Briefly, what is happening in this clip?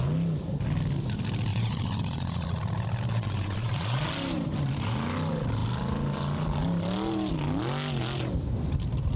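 A Formula Offroad competition car's engine revving hard, its pitch swinging up and down repeatedly.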